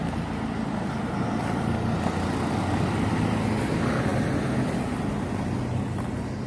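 Steady street traffic noise with the low drone of a vehicle engine, swelling slightly and easing off toward the end.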